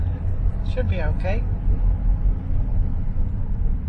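Steady low rumble of engine and road noise inside a moving car's cabin, with a brief voice about a second in.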